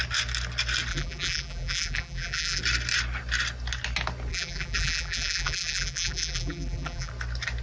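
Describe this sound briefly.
A cat eating dry kibble: crisp crunching in runs of quick chews, with short pauses between mouthfuls. A steady low hum sits underneath.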